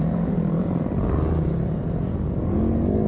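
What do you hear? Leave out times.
Off-road dirt bike engines revving hard in repeated rising and falling bursts as riders work the bikes over logs. The rider's own bike sounds close, with other bikes revving at the same time.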